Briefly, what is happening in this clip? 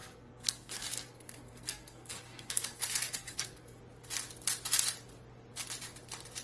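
A 5x5 speed cube being turned fast by hand: rapid plastic clicking of its layers, in runs of turns broken by short pauses.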